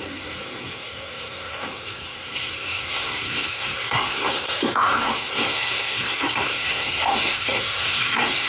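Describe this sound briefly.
Grated beetroot and onions frying in oil in a stainless steel pan, stirred with a slotted metal spatula that scrapes and clicks against the pan.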